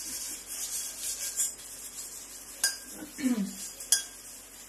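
Stainless steel pots being handled and scrubbed at a steel kitchen sink: faint scouring with two sharp metal clinks, about three and four seconds in. Between the clinks comes a brief falling squeak, the loudest moment.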